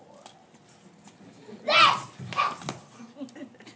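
A child imitating a dog's bark: one loud bark about two seconds in, followed by two shorter ones.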